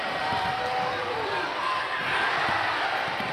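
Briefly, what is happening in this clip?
Live game sound of basketball in a gym: a ball being dribbled on the hardwood, sneakers squeaking, and crowd voices that swell up several times.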